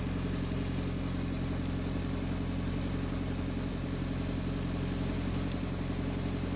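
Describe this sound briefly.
Slow boat's engine running steadily while under way.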